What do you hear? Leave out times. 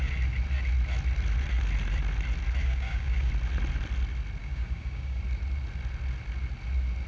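Wind rushing over the microphone in flight under a paraglider.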